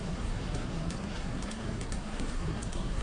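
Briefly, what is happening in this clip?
Light, sharp clicks of a computer mouse at irregular intervals, a dozen or so, over a steady low hum of room and microphone noise.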